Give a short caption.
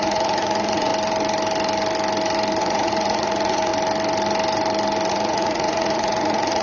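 Cine film projector running: a steady mechanical whir with a constant tone.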